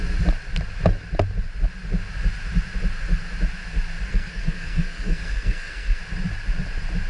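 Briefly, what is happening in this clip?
A raft on Poseidon's Peril, a Van Egdom raft water slide, rushing through its plastic tube and bowl: running water and a low, constant rumble with many small bumps as the raft slides over the slide's joints. A steady high-pitched hum runs underneath.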